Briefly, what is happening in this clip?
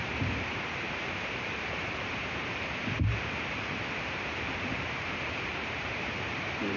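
Steady background hiss.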